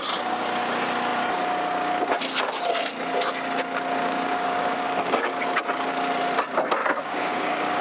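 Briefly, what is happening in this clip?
Commercial hydraulic log splitter forcing northern red oak through a box wedge, the wood cracking and splintering continuously over the machine's steady running. A thin steady whine drops out and returns several times.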